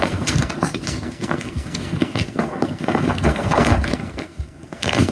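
Plastic crinkling and crackling in irregular bursts as cocker spaniel puppies play with an empty plastic bottle and plastic sheeting, with a brief lull about three-quarters of the way through.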